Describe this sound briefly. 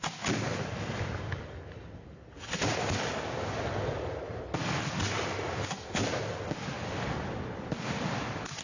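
1.3G display fireworks going off in a dense barrage.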